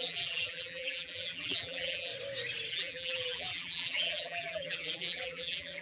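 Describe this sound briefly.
A crowded aviary of budgerigars chattering and chirping, with doves cooing underneath in a low, wavering, almost unbroken drone.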